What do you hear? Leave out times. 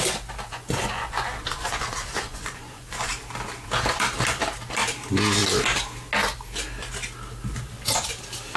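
Hands handling a cardboard trading-card box and a clear plastic card case: scattered rustles, scrapes and light clicks, quiet overall.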